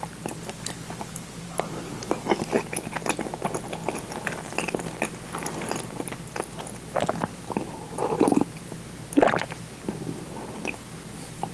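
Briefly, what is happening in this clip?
Close-miked chewing and wet mouth sounds of a person eating potato and onion pieces from miso soup. Chopsticks click against the soup bowl now and then, with a few louder clicks.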